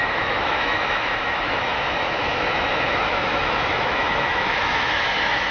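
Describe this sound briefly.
Airbus A330-200's twin turbofan engines spooling up to takeoff power.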